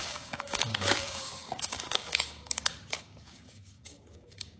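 Plastic bubble wrap crinkling and rustling as it is handled and pulled away by hand, with many small sharp crackles, thinning to a few soft plastic crinkles in the second half.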